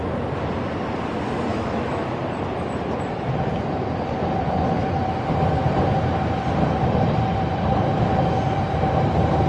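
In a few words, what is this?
train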